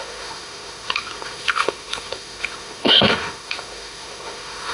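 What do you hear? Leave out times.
A person eating noodles: chewing and mouth noises, with scattered short clicks of a spoon and fork against a plate.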